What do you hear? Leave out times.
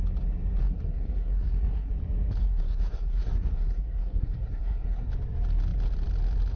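Car on the move: a steady low rumble of engine and road noise, with the engine note drifting slightly in pitch now and then.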